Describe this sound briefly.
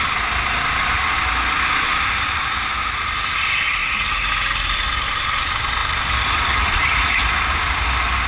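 Racing kart engine running at speed, its sound swelling several times, with a heavy rumble of wind on the microphone.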